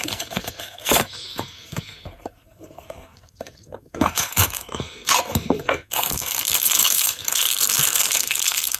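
Handling of trading cards and a metal card tin, with scattered sharp clicks, then about six seconds in a cellophane wrapper starts crinkling and tearing steadily as it is pulled off a stack of Match Attax cards.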